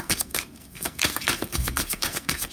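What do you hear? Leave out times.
A tarot deck being shuffled by hand.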